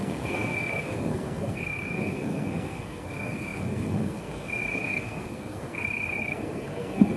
Night Ambient Loop
countryside, ambiance, loop, village, night, ambience, ambient, nature